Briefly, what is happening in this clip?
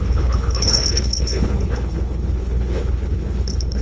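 Siberian husky panting during play.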